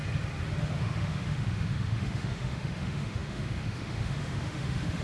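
Street ambience: a steady low rumble of traffic with a faint hiss of background noise, no single event standing out.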